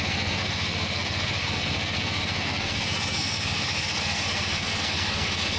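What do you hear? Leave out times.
Engine of a band sawmill running.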